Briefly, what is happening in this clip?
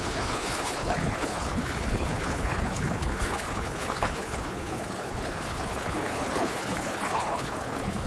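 Wind buffeting the microphone over choppy open sea, with the wash of waves.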